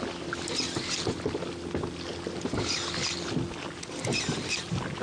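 Small waves lapping and slapping against the hull of a drifting boat in rhythmic splashes about every second and a half, with a few light knocks and a faint steady hum underneath.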